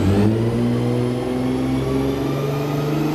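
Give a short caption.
Hyundai Genesis Coupe's engine under load on a chassis dynamometer, its pitch climbing slowly and steadily through one long pull.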